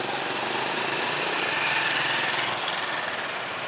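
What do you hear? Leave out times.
Street traffic ambience.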